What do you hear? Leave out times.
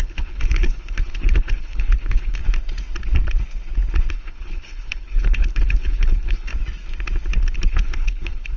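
Mountain bike being ridden along a dirt singletrack, heard from a camera on the bike or rider: a constant low wind rumble on the microphone with frequent knocks and rattles as the bike bounces over the trail.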